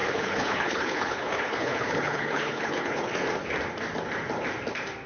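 Audience applauding, a dense clatter of many hands clapping that thins out and dies away near the end.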